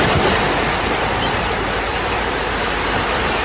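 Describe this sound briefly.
Steady rushing water, like waves or a stream in a nature ambience track, with a few faint high chirps.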